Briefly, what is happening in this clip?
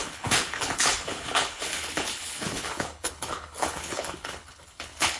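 Plastic packing-slip pouch being peeled and torn open on top of a cardboard box.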